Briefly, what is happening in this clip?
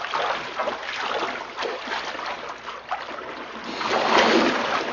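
Water splashing and sloshing in shallow water.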